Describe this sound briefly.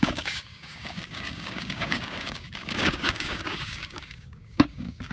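Damp groundbait being poured into a riddle and rubbed by hand through its wire mesh: a rough, rustling scrape, broken by a few knocks.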